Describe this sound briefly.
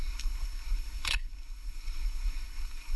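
Mountain bike ridden over a dirt singletrack, heard through a helmet-mounted camera: a steady, uneven low rumble of wind and trail noise on the microphone.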